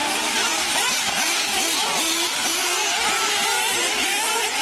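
Several nitro RC buggy engines buzzing and revving up and down as the cars race, their pitches rising and falling against one another.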